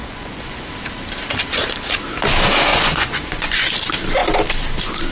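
Paper and card being handled: rustling and light taps and clicks, with a longer rubbing, sliding rustle about two and a half seconds in.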